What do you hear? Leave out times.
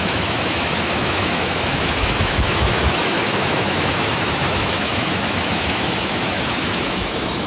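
Waterfall spilling down a steep rock face onto boulders.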